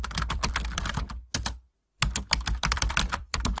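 Ballpoint pen writing numbers on paper, sped up, so the pen strokes come as a rapid run of scratches and taps. There is a brief silent break just before the middle.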